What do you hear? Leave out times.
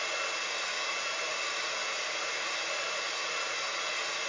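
Handheld embossing heat gun running steadily, blowing hot air to melt embossing powder on an MDF shape: an even fan rush with a thin steady high whine on top.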